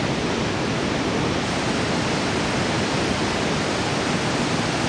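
Mesa Falls, a large waterfall on the Henry's Fork of the Snake River, and the whitewater above it: a steady, even rushing of falling water with no break.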